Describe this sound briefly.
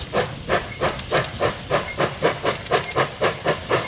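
Steam tank locomotive pulling away with its train: exhaust chuffs start slow and quicken steadily.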